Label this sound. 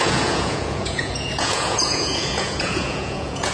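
badminton rally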